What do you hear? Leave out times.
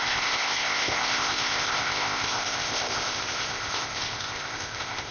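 Tomato sauce sizzling as it is poured onto hot sautéed onion, garlic and bell pepper in a saucepan. The sizzle fades steadily as the sauce cools the pan.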